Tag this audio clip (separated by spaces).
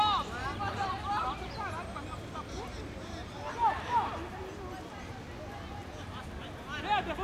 ball football soccer sport